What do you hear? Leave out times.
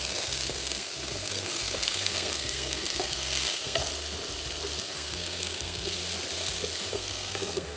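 Cubes of butternut squash sizzling in butter and oil in a non-stick frying pan while a spatula stirs them.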